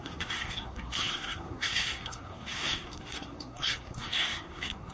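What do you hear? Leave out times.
Fingertips stirring and rubbing dry red and yellow crunch-topping crumbs on a small tray.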